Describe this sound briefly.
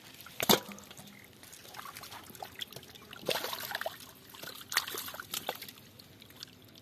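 Hands sloshing and splashing through a shallow pit of muddy water while grabbing catfish. Three sharp knocks come as fish land in an aluminium bowl.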